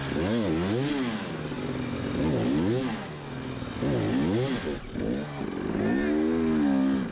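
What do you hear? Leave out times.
Dirt bike engines climbing a rocky trail.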